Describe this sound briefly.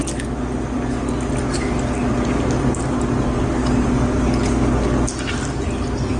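Fork and spoon clicking and scraping on a ceramic plate, with chewing close by, over a steady low hum.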